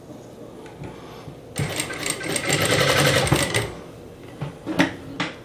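Singer straight-stitch sewing machine running in one run of about two seconds, starting about one and a half seconds in, stitching a shirt sleeve cap into the armhole. A few sharp clicks follow.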